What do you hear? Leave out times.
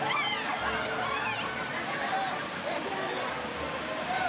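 River water running steadily over rocks, with sloshing as a group of women wade waist-deep, under a crowd of overlapping women's voices chattering and calling out.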